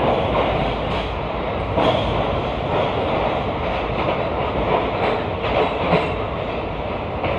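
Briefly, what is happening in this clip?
Wheels of an Indian Railways ICF passenger coach rolling over the track: a steady rolling rattle with scattered clacks over the rail joints.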